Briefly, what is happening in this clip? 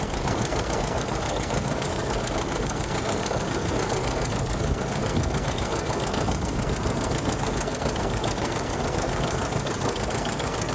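John Deere 720's two-cylinder engine running steadily with a fast, even pulsing beat, working under load on a pulling track.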